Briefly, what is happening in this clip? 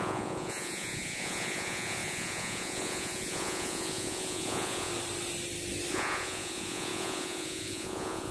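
Hydraulic presses of a stainless-steel tray forming line running: a steady hiss and hum from the hydraulic power units, the hum dropping out now and then, with a few short knocks and clanks.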